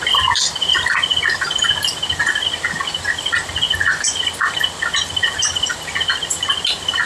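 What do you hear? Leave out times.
Night insect chorus in vegetation: a steady, fast-pulsing high trill throughout, with many short, scattered high ticks and plinks over it.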